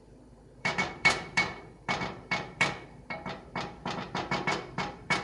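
A wooden spoon knocking against the side of a metal cooking pot: about twenty quick, sharp knocks at roughly four a second, starting about a second in, each with a short metallic ring.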